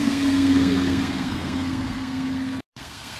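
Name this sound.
car engine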